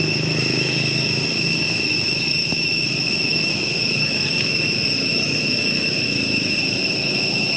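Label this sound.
insects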